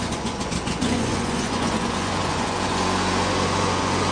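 Riding lawn mower engine just started cold on choke, running unevenly for about the first second, then settling into a steady run.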